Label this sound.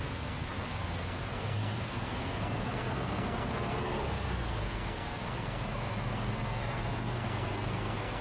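background noise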